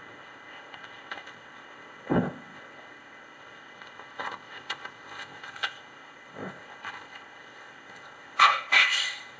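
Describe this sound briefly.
Scattered clicks, taps and light knocks of a handmade toy harvester model and its parts being handled and set down.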